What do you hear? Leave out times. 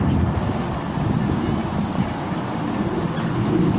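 Insects in the field giving a steady high-pitched buzzing trill, with irregular low thumps and rumble underneath.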